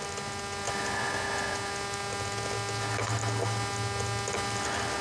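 Steady electrical hum, with a few light clicks and scrapes from a hook-blade razor tool cutting the RTV sealant along the seam of a metal ABS module housing.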